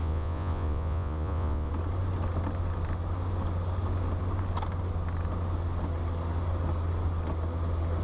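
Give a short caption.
Land Rover Defender engine running steadily as it climbs a rough, wet gravel and rock track, with a low drone.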